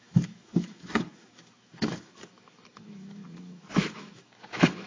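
Dull knocks on a cardboard box, about seven spread irregularly, as a cat inside rears up and swats at a toy dangling through the lid. A short low hum sounds briefly in the middle.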